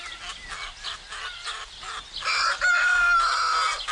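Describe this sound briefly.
Chickens.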